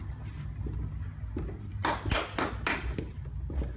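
Footsteps climbing carpeted stairs: about two seconds in, four sharp taps in quick succession over less than a second, after a quiet stretch.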